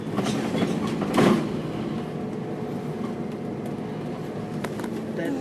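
Bus engine and cabin noise heard from inside a double-decker bus as it drives, a steady drone with a few held tones. A brief loud burst about a second in stands out above it.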